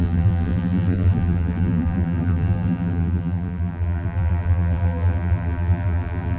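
Low, steady rumble of a Sounder commuter train, a set of bilevel coaches with an MP40PH-3C diesel-electric locomotive.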